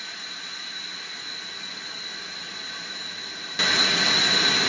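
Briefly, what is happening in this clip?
T-38 Talon's twin J85 turbojets heard from the cockpit: a steady, high-pitched whine over a rushing roar.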